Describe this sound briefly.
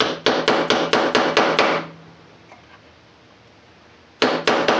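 Hammer rapping a stalled, burnt-out Dremel motor clamped in a vise, to jolt it into turning.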